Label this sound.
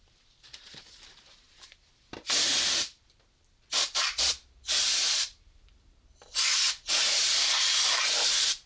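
spray can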